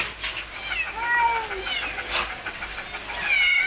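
Several short, high-pitched animal cries that arch up and down, the loudest and highest near the end, with scattered clicks and scuffles.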